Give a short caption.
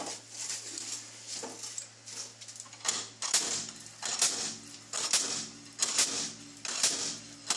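Slide hammer on a hub puller bolted to a BMW E39's rear wheel hub, its weight slammed again and again against the stop.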